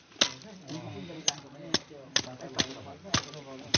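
A long steel blade chopping repeatedly into a cut coffee stem, splitting it open. About seven sharp chops come at uneven intervals, roughly two a second.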